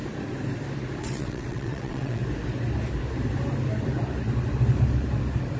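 Steady low mechanical hum that swells a little about four and a half seconds in, with a single sharp click about a second in.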